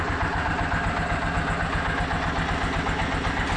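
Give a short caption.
Small single-cylinder diesel water-pump engines (dompeng) running steadily, drawing water to irrigate rice fields, with an even, rapid thudding pulse.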